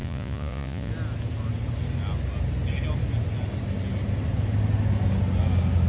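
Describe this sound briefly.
Low, steady rumble of a vehicle engine running, with faint voices in the background.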